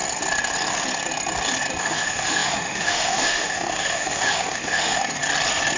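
Electric hand mixer running steadily on its lowest speed, its twin wire beaters whisking egg whites and lemon juice in a glass bowl. A constant motor whine with a high steady tone over the whirr of the beaters.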